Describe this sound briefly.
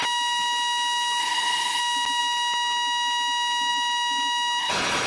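Received FM downlink audio from the AMSAT-OSCAR 92 (Fox-1D) satellite: a steady high tone with overtones.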